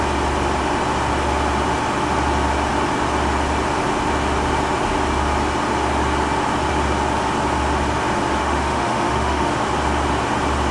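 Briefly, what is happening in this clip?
Chevalier CG-1440A cylindrical grinder running in its automatic plunge cycle, the wheelhead fast-feeding toward the work.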